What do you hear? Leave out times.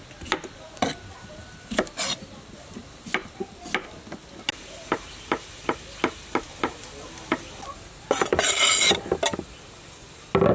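Cleaver cutting cucumbers on a wooden cutting board: a string of sharp taps and knocks of the blade on the board, broken by a few longer rasping slicing strokes.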